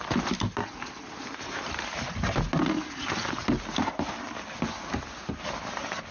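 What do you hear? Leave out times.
Rustling and crinkling of hip waders and their plastic wrapping as they are handled and shifted in a cardboard box.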